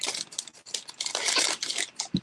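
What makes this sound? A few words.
candy wrapper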